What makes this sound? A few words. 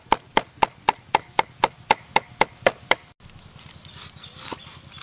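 knife chopping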